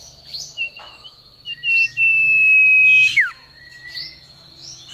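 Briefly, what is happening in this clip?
Common iora (cipoh/sirtu) singing.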